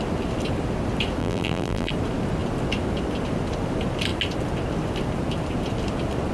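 Underwater ambience: a steady faint hiss with scattered sharp clicks and crackles, a few louder ones about two and four seconds in.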